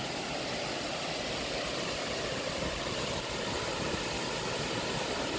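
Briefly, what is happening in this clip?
Road traffic.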